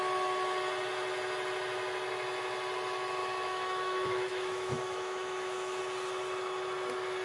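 Motor of a homemade bee vacuum running steadily with an even whine, giving the gentle suction that draws bees through a tube into a collection chamber. It starts suddenly just after the beginning.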